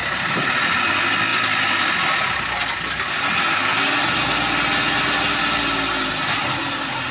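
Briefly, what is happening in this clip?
Diesel engines of a Massey Ferguson 7250 tractor and a JCB backhoe loader running steadily. A couple of sharp knocks come early.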